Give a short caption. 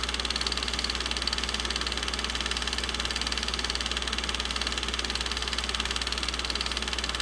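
A film projector running steadily.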